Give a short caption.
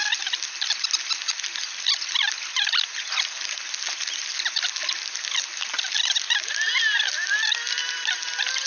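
Raindrops pattering and dripping in irregular ticks.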